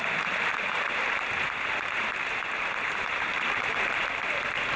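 Large crowd applauding steadily, with sharp individual claps standing out from the wash of clapping.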